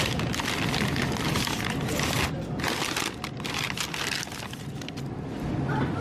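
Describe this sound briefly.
Rustling and crackling close to the microphone, many short clicks in a row, over voices in the background and a steady low hum.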